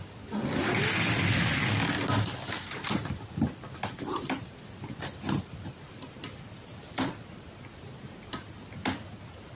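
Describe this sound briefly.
Handling noise.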